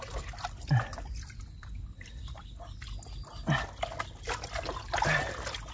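Wet mud squelching and sucking as an arm digs deep into a mantis shrimp burrow, with four short low sounds that drop in pitch.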